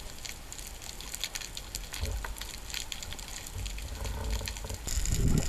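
Underwater ambience: a faint crackle of many small scattered clicks over a low rumble, swelling into a louder low rush of water about four and a half seconds in.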